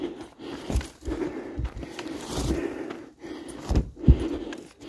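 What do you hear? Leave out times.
A hiker's footsteps on a dirt and gravel trail at a steady walking pace, with a few sharper steps.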